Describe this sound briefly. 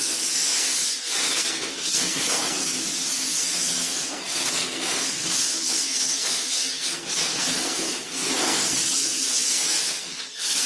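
A stock HPI Sprint 2 Flux RC drift car with a 5700kV brushless motor, running on a tiled floor: hiss of the hard T-drift tyres sliding over the tiles, mixed with the electric motor's whirr. The hiss runs steadily, broken by a few short drops where the car lets off.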